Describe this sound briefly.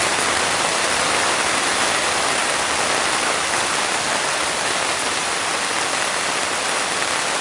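Heavy rain pouring steadily, an even hiss.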